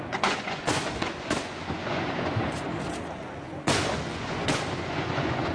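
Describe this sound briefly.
Fireworks display: aerial shells bursting in sharp bangs at irregular intervals, often two or three in quick succession, over a continuous dense rumble of firework noise.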